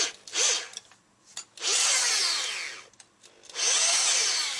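Electric drill spinning an aluminium motorcycle pushrod clamped in its chuck, run in short bursts: two quick blips, then two longer runs of about a second each that wind down. The rod is being spun to check it for bend and runout.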